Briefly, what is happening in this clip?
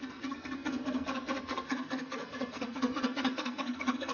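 Metal lathe turning a spoked stove-frame casting, the cutting tool scraping across the spinning part. A steady hum runs under a fast, even ticking.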